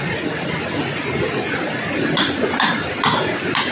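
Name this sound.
tool on wood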